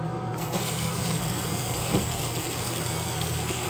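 Water running steadily from a tap, switched on about half a second in, over a steady low hum.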